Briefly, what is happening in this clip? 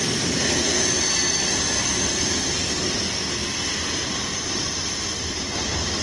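A freight train of hopper cars rolling past at a steady speed: a continuous rush of steel wheels on the rails.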